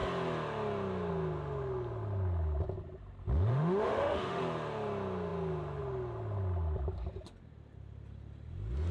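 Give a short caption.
A BMW M340i's B58 turbocharged straight-six is free-revved repeatedly at standstill through a Fi Exhaust valved cat-back. With the exhaust valves closed come three short blips. After a brief pause.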